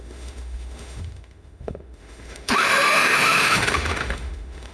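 Electric starter on a 125cc four-stroke scooter engine, whirring up in pitch and cranking for about a second before stopping, a trial start after a valve clearance adjustment. Faint knocks of handling before and after.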